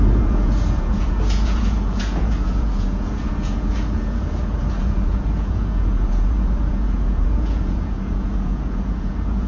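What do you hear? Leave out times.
Steady low hum and rumble inside a Stadler GTW electric railcar of the Montserrat Rack Railway.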